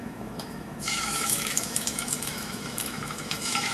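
Hot oil sizzling as scored boiled eggs are set into it to fry. The sizzle starts suddenly about a second in and goes on as a steady hiss with fine crackles.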